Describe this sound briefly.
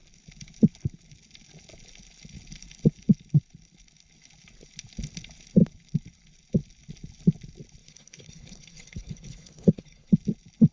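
Underwater sound picked up through a camera housing by a swimming spearfisher.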